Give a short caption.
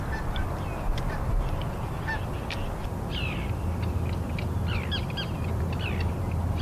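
Birds calling in many short chirps and quick downward-sliding notes, scattered throughout, over a steady low rumble.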